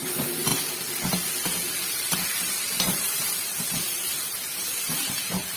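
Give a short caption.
Bitter gourd slices and onions sizzling in a kadai, with a metal ladle scraping and knocking against the pan in short strokes as they are stirred.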